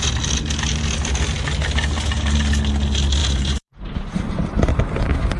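Shopping cart rolling over rough asphalt: a steady rumble from the wheels with the cart rattling. It cuts off abruptly about two-thirds of the way through, then resumes with a lighter rattle and a few clicks.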